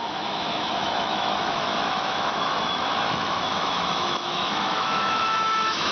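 Traffic moving through a flooded road in heavy rain: a steady rush of rain and water with vehicle engines running underneath.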